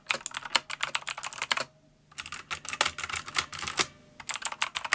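Rapid clicking of keys being typed on a pink mechanical keyboard and then on a retro typewriter-style keyboard with round keycaps, in three runs broken by two short pauses.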